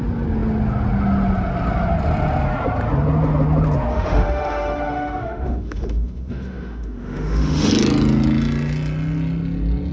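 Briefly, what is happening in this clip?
Twin-turbo LSX V8 in a Chevelle running hard on a road course. The engine pitch climbs through the gears again and again and drops away under braking.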